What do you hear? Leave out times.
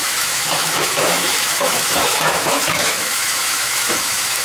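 Thin slices of chile-marinated carne enchilada frying in oil in a skillet, a steady sizzle.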